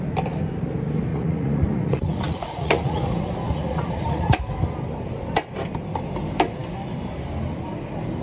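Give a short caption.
Plastic plates knocking and scraping against a steel cooking pot and a large steel tray as boiled rice is scooped out and tipped in.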